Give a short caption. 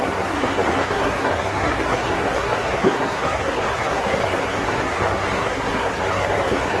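Small trout stream rushing over rocks in a shallow riffle beside concrete culvert walls: a steady, even rush of water with no breaks.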